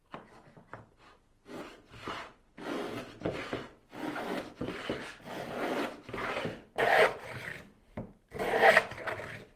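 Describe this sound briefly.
Wooden plough plane cutting a groove along a thin wooden strip.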